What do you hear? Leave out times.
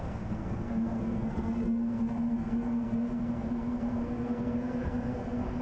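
Sendai Subway Tozai Line linear-motor train running, heard from inside its rear cab: a steady rumble of wheels and running gear.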